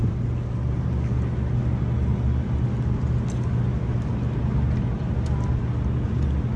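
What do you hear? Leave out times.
A motor vehicle engine running steadily at idle, a low even hum that does not change.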